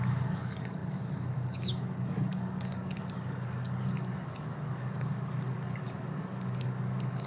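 Water bubbling and splashing from a small fountain in a birdbath, with many small drips and a steady low hum underneath. One brief high bird chirp about one and a half seconds in.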